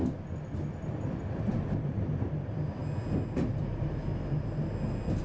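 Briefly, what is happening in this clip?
Interior noise of a Vityaz low-floor tram running along the track: a steady, loud low rumble of wheels on rails, with a few sharp clicks from the track.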